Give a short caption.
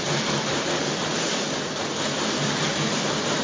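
Trumpf TruPunch CNC punch press punching a copper sheet, with steady loud mechanical noise from the machine.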